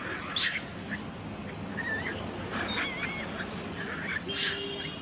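Macaques squabbling: a harsh scream right at the start, then a run of short, high squeaks and wavering chirps.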